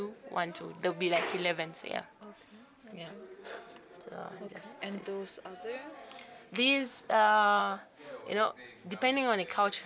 Visual Arts Council office, Lusaka, Zambia - Mulenga talking about her work...
We are with Mulenga Mulenga in the small office of the Visual Arts Council, in front of the computer screen. A lot of coming and going outside the boxed-up office in the entrance to the Henry Tayali Gallery. In these footage recordings, we are going with the artist on an audio journey through Mulenga's prolific work….
The entire recordings are archived at :